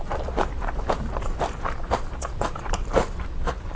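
Close-miked chewing of spicy cabbage kimchi and rice, with irregular wet crunches several times a second.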